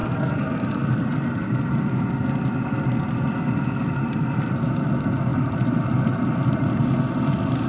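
Steady hum of a Traeger Ironwood pellet grill's fan running, a low rough drone with several steady tones over it.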